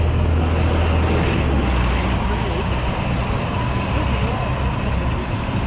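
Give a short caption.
Busy city street ambience: steady traffic noise and indistinct voices of passersby.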